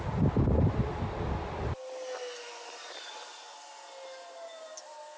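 Hands rustling and knocking a plastic bag of potting mix and a plant pot during repotting. About one and a half seconds in, this drops to a quiet stretch with a faint, slowly sliding hum.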